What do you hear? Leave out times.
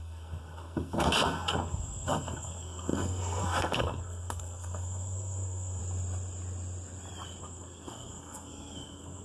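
Irregular footsteps of someone walking, with a few louder knocks early on.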